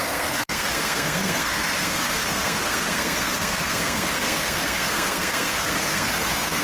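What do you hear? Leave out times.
Waterfall plunging into a rock pool: a steady rush of falling water.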